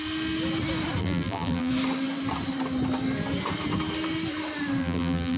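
Concrete mixer machine's engine running steadily with its drum turning, with a few short scrapes and clanks of shovels and metal pans of wet concrete.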